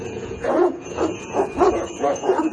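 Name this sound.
dog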